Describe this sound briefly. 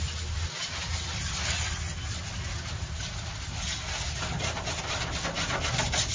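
Brush scrubbing the underside of a pickup's hood.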